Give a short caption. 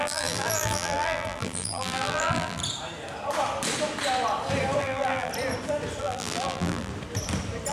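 Basketball bouncing on a wooden gym floor during play, among the voices of players and spectators talking and calling out, in the echo of a large indoor sports hall.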